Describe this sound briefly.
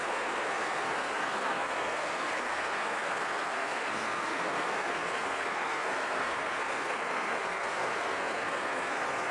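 Congregation applauding: a dense, steady round of clapping that holds unbroken throughout.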